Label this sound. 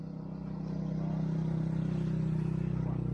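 vehicle engine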